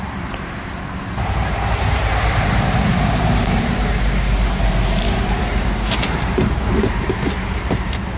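A low vehicle rumble swells in about one and a half seconds in and eases off after a few seconds. Several light clicks and knocks follow near the end.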